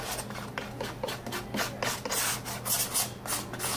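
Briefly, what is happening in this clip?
Metal palette knife scraping and spreading acrylic paint across a stretched canvas in quick, irregular strokes.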